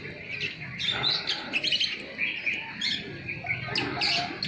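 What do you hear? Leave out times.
Small birds chirping and singing in short, irregular high calls, several overlapping, with no pause for long.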